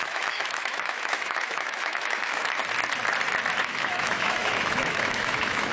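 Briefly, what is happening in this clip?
Audience applauding.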